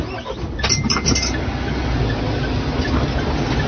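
Mahindra Thar running steadily with a low rumble while being driven off-road, with a short cluster of sharp clinks about a second in.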